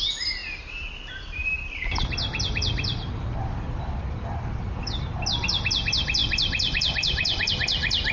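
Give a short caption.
Birds chirping and calling in two bursts of quick rising chirps.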